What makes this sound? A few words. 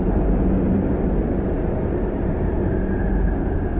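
metro station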